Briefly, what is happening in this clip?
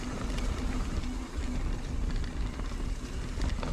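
Mountain bike riding down a dirt singletrack: low wind rumble on the microphone, tyres rolling over dirt and leaves, and the bike rattling and knocking over bumps throughout.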